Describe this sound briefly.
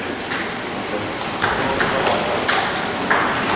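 Table tennis balls clicking against tables and bats, many light irregular taps.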